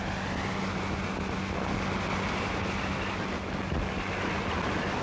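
Steady hiss with a constant low hum and a few faint clicks: the background noise of an old film soundtrack.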